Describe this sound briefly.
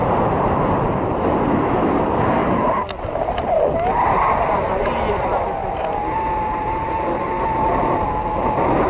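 Strong wind rushing over the camera microphone in paraglider flight.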